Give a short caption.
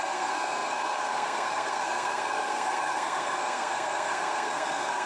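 Electric heat gun blowing hot air steadily onto softening polyethylene plastic, a constant rushing hiss with a faint steady whine in it.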